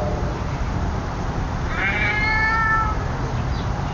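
A cat meowing once, a single call about a second long starting about two seconds in, with a faint steady low rumble behind it.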